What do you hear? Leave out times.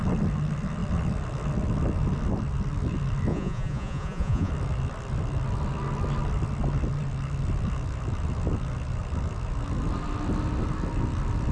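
Wind buffeting the microphone and tyre and road noise from a moving e-bike.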